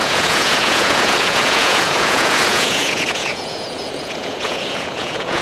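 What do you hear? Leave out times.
Skis sliding and carving over packed groomed snow: a hiss that swells and eases with each turn, mixed with wind on the camera microphone.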